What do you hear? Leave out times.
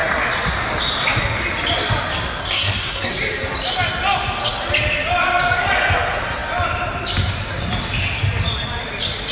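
Live basketball play in a large gym: a ball bouncing on the hardwood court and sneakers squeaking sharply several times, over the steady murmur of spectators' voices echoing in the hall.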